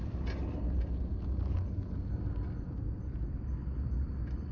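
Handling and rustling noise from picking through dry leaf litter by hand, with scattered small clicks and crackles, over a steady low rumble on the microphone. A constant high-pitched insect drone runs behind it.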